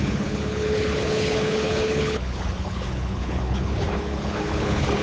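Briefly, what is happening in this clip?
Maxum 1900 SR2 speedboat's 4.3-litre MerCruiser V6 sterndrive engine running at planing speed as the boat passes, its pitch sliding down as it goes by, over the rush of water from the hull and wake.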